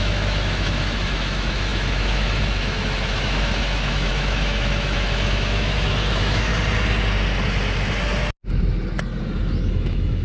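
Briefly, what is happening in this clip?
Old Thaco Forland truck's diesel engine running steadily under a load of acacia logs.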